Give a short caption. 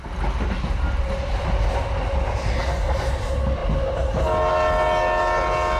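Battery-powered toy train running on its plastic track: a steady motor whine over a low rattle from the wheels and track.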